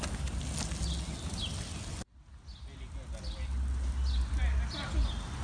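A low, uneven rumble under distant voices, which drops out abruptly about two seconds in and then builds back up.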